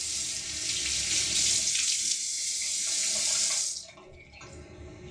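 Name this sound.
water tap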